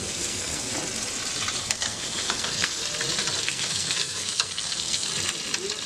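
Hot oil sizzling steadily in a frying pan on a gas burner as food fries, with a few sharp clicks on top.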